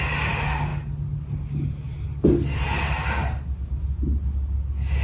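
A woman breathing audibly in a slow, paced rhythm, inhaling for half of a leg circle and exhaling for the other half: three soft breaths about two and a half seconds apart, each lasting about a second.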